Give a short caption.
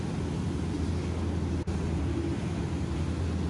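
A boat's engine running with a steady, loud low drone.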